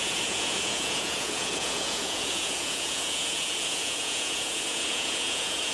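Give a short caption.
A standing locomotive running steadily: a constant engine noise with a high whine held over it.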